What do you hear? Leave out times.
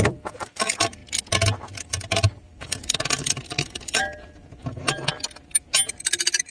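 Steel wrenches and a rifle barrel clinking and clanking against a steel-topped bench and barrel vise: a string of separate knocks and short ringing metal clinks.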